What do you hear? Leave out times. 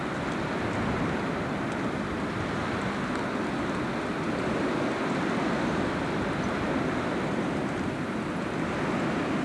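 Wind blowing across a camcorder's built-in microphone: a steady rushing noise that slowly swells and eases.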